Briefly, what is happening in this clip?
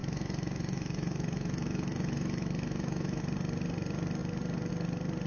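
Small engine of a mini bike running steadily while riding.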